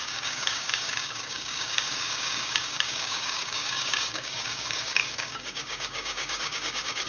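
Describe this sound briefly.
Daikon radish being grated on a plastic hand grater.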